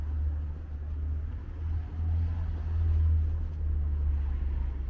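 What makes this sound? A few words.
vehicle engine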